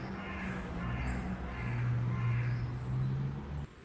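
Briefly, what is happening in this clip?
A single thump.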